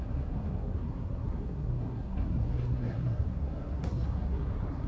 Berlin: Vermessungspunkt Friedel- / Pflügerstraße - Klangvermessung Kreuzkölln ::: 24.06.2010 ::: 01:39